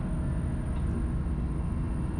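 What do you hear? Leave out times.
Steady engine-room machinery drone, a constant low hum with several held tones, with a couple of faint metal taps from tools.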